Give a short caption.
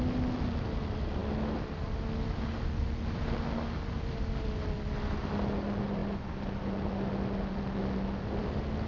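Electric motor and propeller of a ParkZone Corsair RC model plane in flight, heard from a camera on the airframe, over a steady rush of wind on the microphone.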